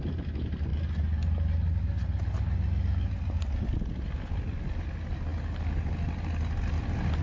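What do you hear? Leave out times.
1965 Chevrolet Corvette Sting Ray's 396 big-block V8 idling through its side-mounted exhaust pipes, a deep, steady rumble.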